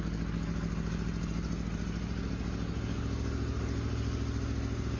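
The inboard engine of a 1901 wooden boat running steadily at a low, even speed, being run after about ten years without being started.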